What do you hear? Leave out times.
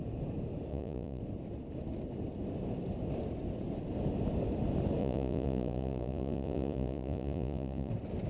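Wind rushing over a helmet-mounted action camera's microphone, mixed with a downhill mountain bike's knobby tyres rolling over dirt and grass at speed.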